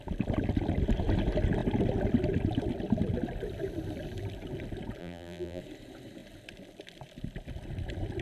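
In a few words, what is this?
scuba bubbles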